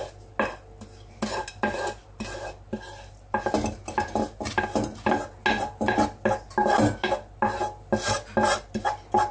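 A wooden spatula scrapes and taps fried onion out of a non-stick frying pan into a glass bowl: a run of quick scrapes and knocks, some of them ringing faintly. They are sparse at first and come thick and fast from about three and a half seconds in.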